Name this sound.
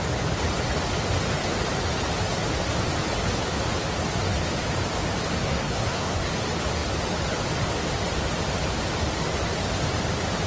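waterfall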